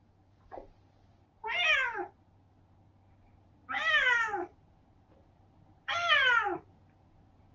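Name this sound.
cat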